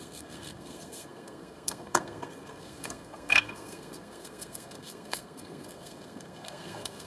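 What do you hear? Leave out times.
A bungee cord being hooked around a car's front steering knuckle and brake caliper: scattered light clicks of its metal hooks against the parts, with rubbing and handling noise.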